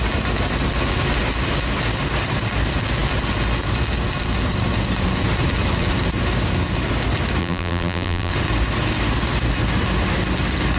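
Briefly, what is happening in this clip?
Flux-cored arc welding: the wire arc burning continuously with a steady, dense crackle.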